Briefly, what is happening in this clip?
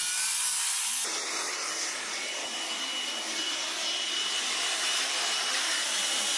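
A handheld cordless power tool runs continuously, cutting along the edge of a wooden-shingled roof, its motor pitch wavering under load.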